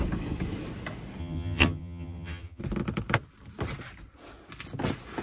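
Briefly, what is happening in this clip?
Rustling, shuffling and knocking of a person moving about on the floor of a small van interior, shifting a floor cushion and things around.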